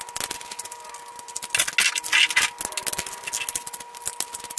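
Scattered small clicks, taps and rattles of a 1/64 scale die-cast and plastic toy combine being handled and unscrewed from underneath with a small screwdriver, a few clicks louder than the rest around two seconds in.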